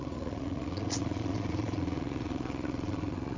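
Motorcycle engine running steadily at low riding speed, with one short sharp click about a second in.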